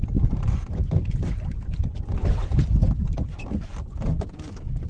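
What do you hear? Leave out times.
Wind buffeting the microphone over the sound of waves against a small fishing boat at sea: an uneven low rumble that swells and drops, with scattered small knocks.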